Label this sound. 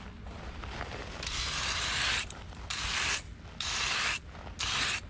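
trowel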